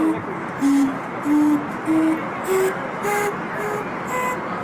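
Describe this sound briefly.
Pneumatic calliope (the home-built Pneumatophone) played one key at a time.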